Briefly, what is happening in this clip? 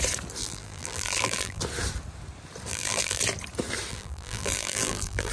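Water sloshing and trickling.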